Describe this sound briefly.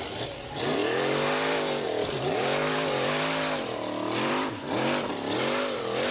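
Formula Offroad buggy engine at high revs under load, climbing a steep gravel slope with its wheels spinning.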